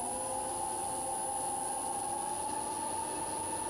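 A three-phase electric motor running steadily, belt-driving a 1920s–30s Westinghouse DC generator armature slowly on its bearings, with a steady whine and fainter hum. The rotor turns smoothly, well balanced and barely vibrating.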